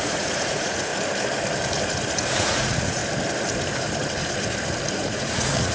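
Steady rushing noise with a low rumble underneath, running evenly and swelling slightly twice, like a running machine.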